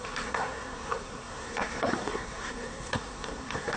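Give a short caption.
Irregular light knocks and clicks, about a dozen scattered through, over a faint steady hum.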